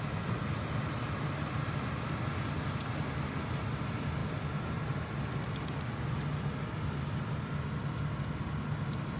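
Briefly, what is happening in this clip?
Rooftop air-conditioning unit running with a steady low hum.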